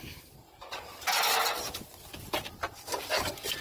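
A short scraping rustle about a second in as a stiff floor covering is shifted in an old car's rusty trunk, followed by a few faint clicks and light knocks of loose debris.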